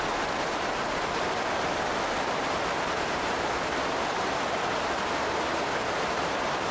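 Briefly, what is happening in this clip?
Rain falling on a non-metal house roof, heard from inside the attic beneath it as a steady, even hiss.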